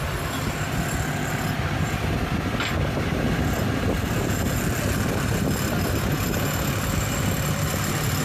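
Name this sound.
construction machinery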